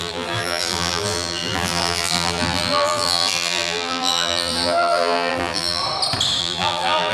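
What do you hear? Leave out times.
Basketball game sounds: a ball bouncing on the gym floor and players' voices calling out, echoing around the gym.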